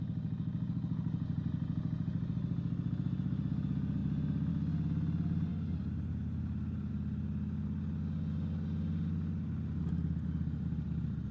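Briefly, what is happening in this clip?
Cruiser-style motorcycle engine running steadily while riding at low town speed, heard from the bike.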